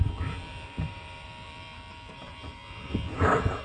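Cordless electric hair trimmer running with a steady buzz, with dull knocks as it is handled and pawed at. About three and a half seconds in, a short loud burst of noise stands out over the buzz.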